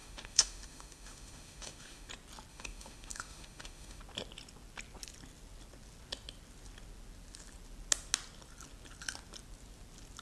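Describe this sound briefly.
Chewing and biting sauce-glazed chicken wings, soft and low, with sharp clicks and small crunches at irregular intervals.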